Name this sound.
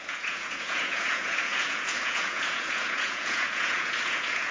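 applause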